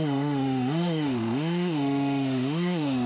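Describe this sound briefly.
2020 Beta 200RR two-stroke dirt bike engine on a steep hill climb. It gives a few short revs first.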